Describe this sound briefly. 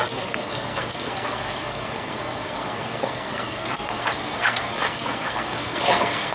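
Two dogs, a black Labrador-type and a reddish long-haired dog, play-fighting.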